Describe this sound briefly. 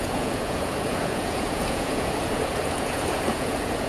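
Steady rush of the fast-flowing Meuse river swirling past the bridge's stone piers, an even, unbroken water noise.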